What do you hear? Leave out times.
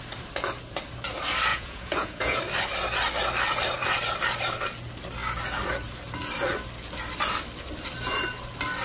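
A long metal spoon stirs and scrapes thick curry sauce in a large pot while the sauce sizzles.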